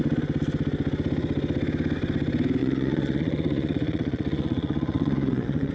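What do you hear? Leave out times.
Enduro dirt bike engine running at low speed over rough ground, its pitch rising and falling with repeated blips of throttle.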